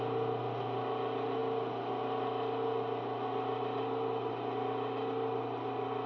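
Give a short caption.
Cue lathe motor running steadily, spinning a pool cue: a continuous machine hum with several held tones and a hiss of friction as a hand works against the turning cue.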